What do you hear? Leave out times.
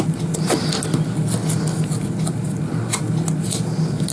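Bone folder drawn over small pieces of thick white card to break down the fibres so they curl, making faint scrapes and light papery ticks.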